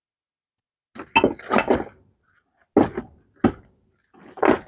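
Metal engine parts and a zip-lock plastic bag being handled on a workbench: a handful of short clinks and crinkles in four or five separate bursts, beginning about a second in.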